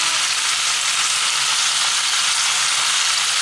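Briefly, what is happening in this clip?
Plastic film and a plastic meat tray crinkling as they are handled.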